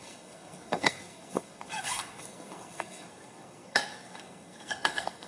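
Scattered light clicks, taps and scuffles, a few at a time, from a puppy and a baby macaque scrambling about on a woven cushion on a tile floor.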